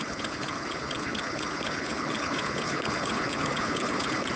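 Water-cooled Stirling hot-air engine running quietly, its mechanism making a rapid, even ticking over the steady hiss of its gas burner.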